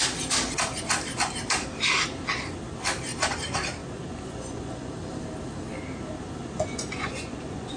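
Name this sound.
knife chopping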